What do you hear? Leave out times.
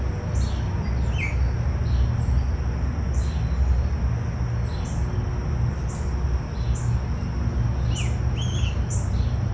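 Insects trilling in a steady high buzz.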